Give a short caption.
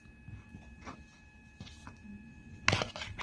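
Kitchen knife scraping avocado flesh from its skin and tapping against a plastic bowl: scattered short scrapes and taps.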